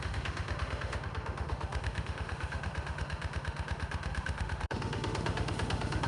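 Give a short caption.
Single-cylinder diesel engine of a HINOTA HG Gold 155 DI walk-behind tractor chugging steadily in rapid, even beats while pulling its rotary tiller through dry soil.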